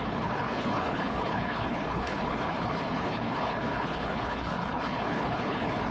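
Steady hum of a stationary electric train's onboard equipment as it waits at the platform to depart, with a few faint steady tones running through it.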